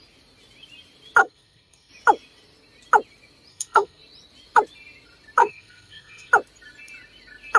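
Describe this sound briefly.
Watercock calling.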